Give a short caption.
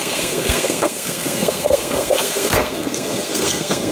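Snowboard sliding down a slope of powdery snow.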